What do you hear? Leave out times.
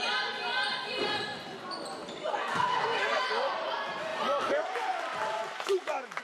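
Basketball bouncing on a hardwood gym floor during play, amid shouting and talking from players and spectators that echoes in the large hall.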